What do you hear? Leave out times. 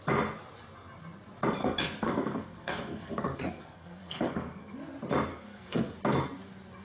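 A gull knocking about among crockery, probably pecking at food on a plate: a string of separate sharp clinks and knocks.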